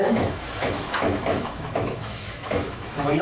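Chalk tapping and scraping on a chalkboard as a short inequality is written and circled, a series of separate sharp clicks in the middle, with a man's voice briefly at the start and again near the end.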